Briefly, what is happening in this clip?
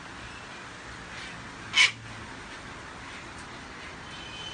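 Sulphur-crested cockatoos screeching.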